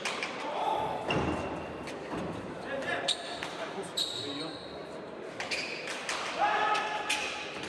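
Basque pelota ball being struck with bare hands and rebounding off the walls and floor of an indoor court in a rally: repeated sharp smacks that ring in the hall. A voice calls out late in the stretch.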